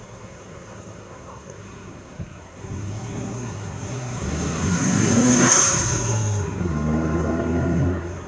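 SIAI-Marchetti SF-260's piston engine and propeller as the light aircraft manoeuvres overhead. The engine note swells and climbs in pitch from about two and a half seconds in and is loudest, with a rushing sound, about five and a half seconds in. It then carries on lower and steadier as the plane draws away.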